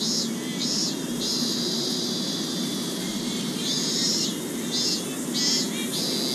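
Cicadas droning in the anime's soundtrack, a shrill buzz that swells and cuts off in pulses, some short and one held for a couple of seconds, over a steady low hum.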